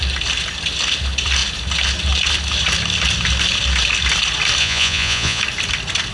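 Stadium crowd noise from the stands: a steady murmur of chatter with scattered short claps. Gusting wind rumbles on the microphone.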